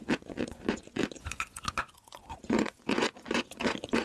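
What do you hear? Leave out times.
Close-miked crunching and chewing as a person bites into hard, crumbly pieces of white chalk and clay coated in a creamy paste: a dense run of rapid crunches with a few short pauses between bites.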